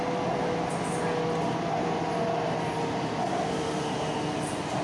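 BTS Skytrain electric metro train running, heard from inside the carriage: a steady rumble with an even hum.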